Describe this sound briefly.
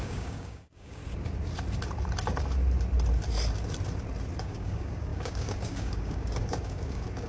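Scattered soft taps and clicks of hands working a dough seal onto the rim of a steel cooking pot, over a steady low rumble.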